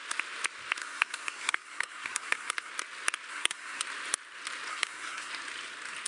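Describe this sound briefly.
Audience applauding.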